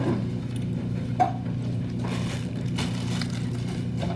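Objects being handled and set down: a few light clicks and soft rustles of packaging, over a steady low hum.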